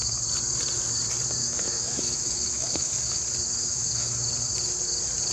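Steady, high-pitched chorus of insects. Under it come faint rustling and a few light clicks as a hand digs through the foam padding of a bag target.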